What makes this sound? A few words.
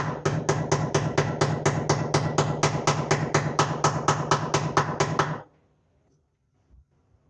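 hammer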